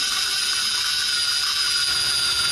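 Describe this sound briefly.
XCOOL mini electric precision screwdriver running in drill mode with a tiny drill bit in 3D-printed plastic, a high, steady motor whine.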